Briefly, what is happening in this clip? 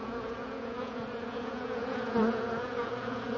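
Honey bees buzzing at a hive entrance.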